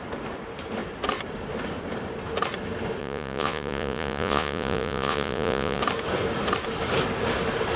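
Freight train hauled by a VL10U two-section DC electric locomotive, rumbling as it approaches and passes, growing louder. A steady hum runs under it, and a series of sharp clacks from the wheels crossing rail joints comes faster and faster as the train nears.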